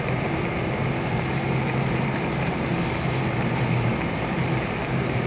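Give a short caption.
Tauco sauce with tofu and petai bubbling and sizzling in a wok, a steady crackling hiss with a faint low hum underneath.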